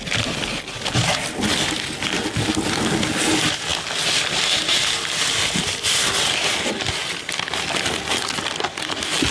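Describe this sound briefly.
Shredded-paper packing filler and newspaper rustling and crinkling as hands dig through a cardboard box, with many small crackles and clicks.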